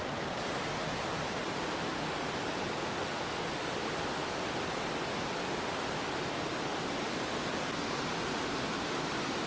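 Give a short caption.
River water rushing and cascading over rocks in a steady, even rush.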